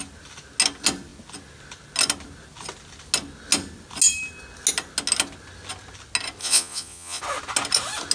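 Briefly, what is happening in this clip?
Wrenches clicking and clinking on metal as the nut on the Mitchell overdrive's shift-linkage rod end is tightened: an irregular series of sharp ticks.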